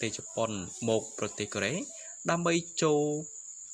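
A man narrating in Khmer, speaking in quick phrases with a short pause near the end, over a steady high-pitched whine.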